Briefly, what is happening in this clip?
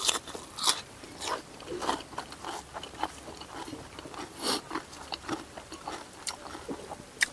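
Close-miked chewing and eating sounds: a man eating rice by hand, with irregular short wet mouth clicks and crunches as he chews.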